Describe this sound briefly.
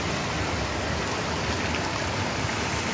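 Stream water pouring over a low rock ledge: a steady rush of running water close to the microphone.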